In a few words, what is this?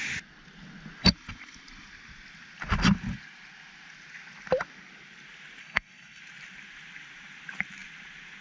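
water splashing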